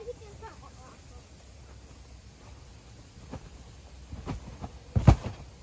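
Thumps of a child landing on a trampoline mat: a few soft ones, then one heavy landing about five seconds in. Faint children's voices near the start.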